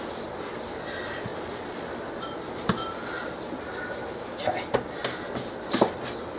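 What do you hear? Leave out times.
Light hand-handling sounds at a kitchen countertop over a steady low room hiss.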